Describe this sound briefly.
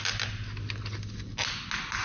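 Scattered sharp plastic clicks and taps as hands work a truck's in-tank fuel pump module, unclipping the strainer sock from the bottom of the pump, over a faint steady low hum.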